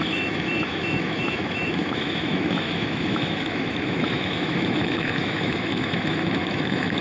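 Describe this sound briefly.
Muffled underwater sound of lake water as picked up through a GoPro's sealed waterproof case on a crashed, submerged quadcopter: a steady dull wash of noise.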